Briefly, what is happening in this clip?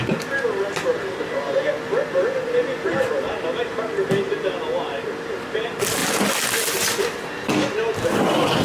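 Trading cards and plastic top-loaders handled on a table, making scattered sharp clicks and taps.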